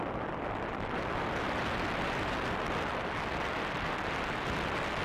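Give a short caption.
Loud, steady rush of wind buffeting the microphone of a camera on a mountain bike descending fast, mixed with the rumble of tyres rolling over a dirt trail.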